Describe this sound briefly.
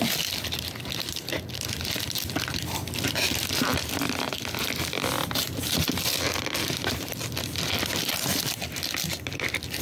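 Plastic wrapping and packing material crinkling and rustling inside a cardboard shipping box as a boxed eyeshadow palette is handled and pulled out, with continual sharp crackles.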